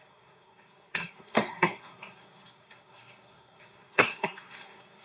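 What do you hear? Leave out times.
Metal puppy food bowls clinking as puppies knock against them, in two short clusters of clinks.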